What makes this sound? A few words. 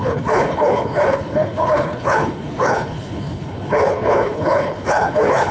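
dog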